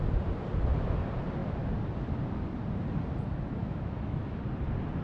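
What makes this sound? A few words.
ocean surf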